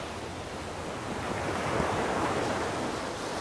Soundscapes > Urban
WATRSurf-Gulf of Mexico small waves breaking on beach, seagulls, Perdido Pass, morning QCF Gulf Shores Alabama Zoom H1n
Early morning surf at Perdido Pass, Alabama. Summer. waves, wind, nearby traffic, birds